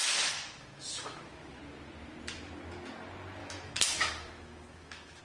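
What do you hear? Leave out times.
Flash capacitor of a disposable camera discharged by shorting its leads with the metal jaws of pliers.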